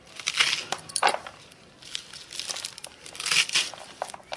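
Fresh spinach being sliced finely against an upright fixed floor blade (pahsul): a crisp, crunchy cut every half second to a second, in uneven strokes.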